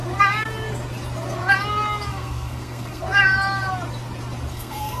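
A cat meowing three times, about a second and a half apart.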